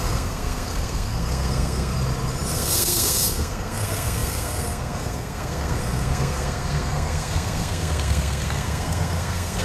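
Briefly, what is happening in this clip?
Road traffic moving off across a railroad crossing: a flatbed truck's diesel engine running low and pulling away.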